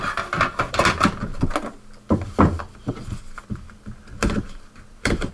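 A cardboard trading-card pack box being handled on a table: rubbing and scraping as it is drawn out of its outer box and turned in the hand, then several separate knocks as it is set down and tapped on the tabletop.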